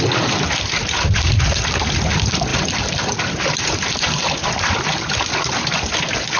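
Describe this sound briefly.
Wood fire crackling and popping inside a barrel grill: dense, irregular sharp snaps.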